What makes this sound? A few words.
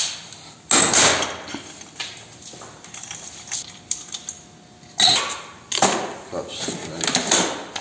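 compressed air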